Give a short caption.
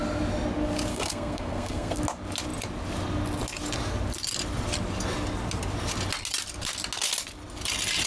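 Plastic CD case cracking and snapping under Red Wing CSA work boots as they stomp and grind it against asphalt.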